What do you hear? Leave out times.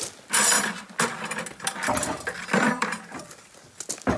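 Irregular knocks, thunks and rattles of work on plywood concrete wall forms and their steel ties, with steps on gravel.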